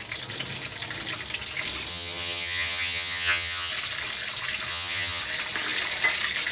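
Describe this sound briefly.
Curry leaves, fenugreek seeds and cumin seeds sizzling and crackling in hot oil in an iron karahi.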